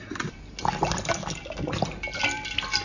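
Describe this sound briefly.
Weimaraner lapping water from a bowl: quick, irregular wet laps and splashes.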